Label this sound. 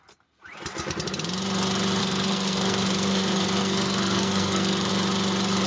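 lawn mower engine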